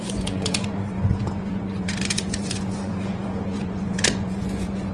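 Knife slicing through a peeled raw green mango in short, crisp cuts, in a few clusters with one sharper cut near the end, over a steady low hum.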